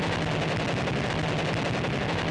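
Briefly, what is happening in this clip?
Hawker Hurricane fighters' Rolls-Royce Merlin V12 engines running hard on low strafing passes.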